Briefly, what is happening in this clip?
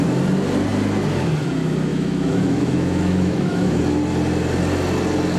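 Caterpillar propane forklift's engine running while it is driven, its speed rising and falling with the throttle.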